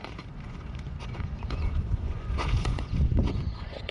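Low rumble of wind on the microphone, with a few short sharp clicks and knocks, the clearest about three seconds in.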